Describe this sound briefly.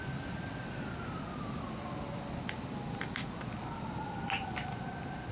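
Emergency-vehicle siren wailing, its pitch slowly rising and falling in long sweeps, over a steady high-pitched hum.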